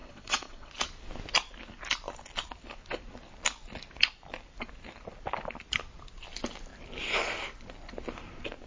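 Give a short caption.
Close-miked biting and chewing of a crisp fried kaolengmian (grilled cold-noodle sheet) topped with sesame.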